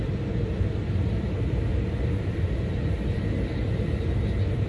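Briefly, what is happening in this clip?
Steady rumble and rush of an N700-series Shinkansen running at speed, heard from inside the passenger cabin, with a faint steady high whine above it.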